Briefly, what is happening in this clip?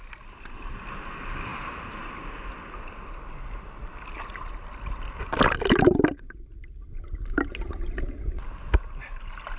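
Surf washing around a wader in shallow sea water.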